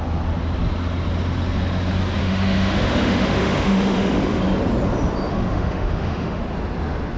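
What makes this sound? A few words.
road traffic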